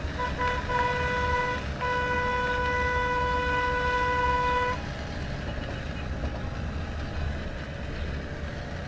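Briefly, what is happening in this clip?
Car horns of a festive convoy honking.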